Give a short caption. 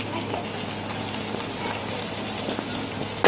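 Brinjal and potato curry cooking on a low gas flame, with a faint, steady sizzle.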